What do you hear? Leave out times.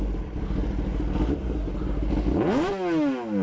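Kawasaki Ninja ZX-10R's inline-four engine idling steadily.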